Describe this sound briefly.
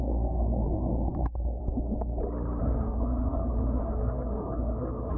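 Muffled underwater pool sound from a submerged action camera.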